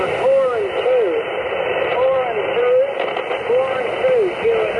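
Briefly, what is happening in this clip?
A distant amateur radio station's voice received on 40-metre single sideband through a Xiegu G90 transceiver's speaker, thin and narrow-sounding over a steady hiss of band noise. It is a weak contact the operator calls a struggle to copy.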